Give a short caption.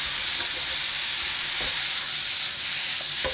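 Vegetables sizzling in a hot frying pan with a steady hiss.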